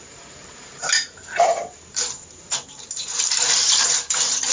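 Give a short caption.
Cooking utensil clattering and scraping against a pan while the food is stirred.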